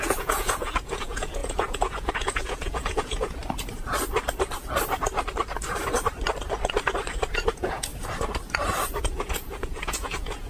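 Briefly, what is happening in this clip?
Close-miked eating sounds: wet chewing and slurping of stir-fried noodles and vegetables, with many quick mouth clicks and smacks and breathy sucking-in of long strands.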